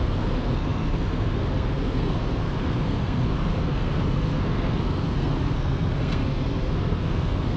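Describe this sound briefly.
Inside the cabin of a BMW X5 E70 3.0d straight-six diesel at high autobahn speed, pulling steadily from about 180 to 240 km/h: a steady low engine drone under wind and tyre noise.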